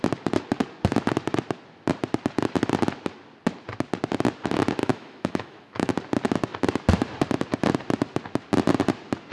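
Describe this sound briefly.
Aerial fireworks display: a few separate shell bursts with gaps between them.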